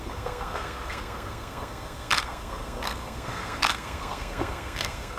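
Four sharp clicks, spaced unevenly about a second apart and starting a little over one and a half seconds in, over a faint steady background.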